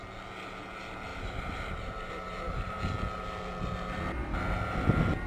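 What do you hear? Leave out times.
Engine of a large radio-controlled model Sopwith Pup biplane droning in flight, a steady high note that grows louder as the model comes closer.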